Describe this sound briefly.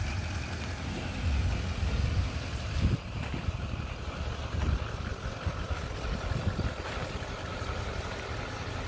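GMC C4500's Duramax V8 turbodiesel running, at idle and pulling the truck slowly past, with a steady high whine over the diesel drone.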